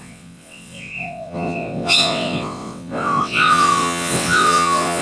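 A bird calling in a garden: a series of short, falling whistled notes repeated about once a second, getting higher and clearer after about three seconds. A sharp knock sounds once, just after two seconds in.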